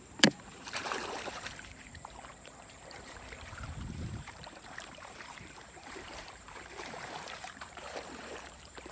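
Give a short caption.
Water sloshing and splashing as a person wades through a river and handles a cast net.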